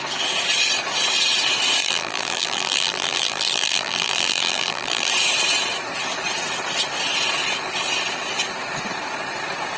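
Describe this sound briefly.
Wood lathe spinning a wooden sofa-leg blank while a turning chisel cuts into it.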